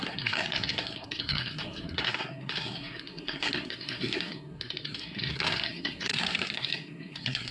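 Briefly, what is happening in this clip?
Semi-truck cab interior at highway speed.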